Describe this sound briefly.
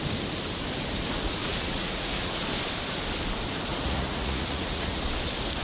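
Whitewater rapids rushing loudly and steadily around a kayak, heard from within the current, with water splashing and wind buffeting the microphone.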